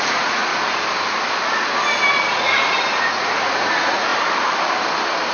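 A steady rushing noise with no clear rhythm, with a few faint high squeals about two seconds in.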